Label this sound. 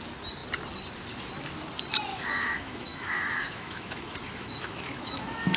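crow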